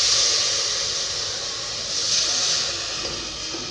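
Water poured from a plastic bottle into an aluminium pot of jaggery lumps on the stove, making a steady hiss that slowly fades.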